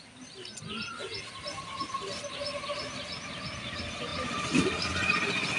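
A bird chirping repeatedly outdoors, short high calls about three a second, over steady background noise, with a single knock about four and a half seconds in.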